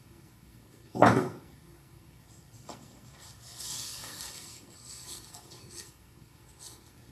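Paper scraps being pressed and rubbed by hand onto a cardboard box, with soft rustling and a stretch of rubbing about three and a half seconds in. A single short thump about half a second in is the loudest sound.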